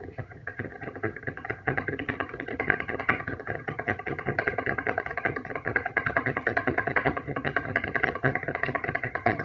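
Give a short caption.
A thin plastic straw stirring a milky white liquid fast in a drinking glass, with rapid, even clicking against the glass.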